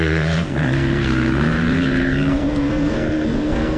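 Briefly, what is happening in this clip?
Off-road dirt bike engine heard from the bike itself, revs rising and falling over and over as the rider accelerates, shifts and rolls off the throttle.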